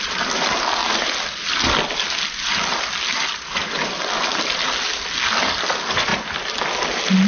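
Rubber-gloved hand stirring and squeezing kimchi seasoning paste of red pepper flakes, julienned radish and minced garlic in a large plastic basin, making a continuous gritty, wet rustle with small clicks. A single knock comes about one and a half seconds in.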